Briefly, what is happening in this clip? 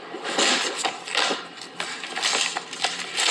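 Paper Bible pages being leafed through and rustling in irregular short bursts.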